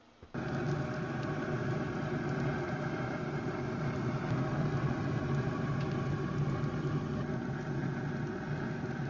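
Pellet grill's fan running: a steady, loud mechanical hum that starts suddenly about half a second in and holds level.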